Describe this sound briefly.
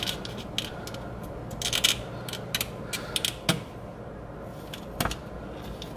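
A pen pressed along a plastic ruler, scoring grooves into a small piece of Depron foam.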